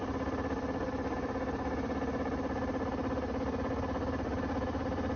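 Kubota ER470 combine harvester running steadily while its unloading auger discharges threshed rice grain. It is an even machine hum with several held tones and a fast, regular pulse.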